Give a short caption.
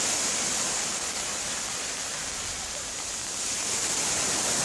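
Waves breaking on a sandy beach.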